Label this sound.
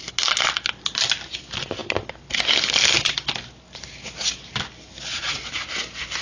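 trading cards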